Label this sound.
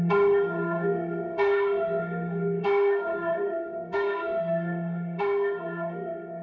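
church bell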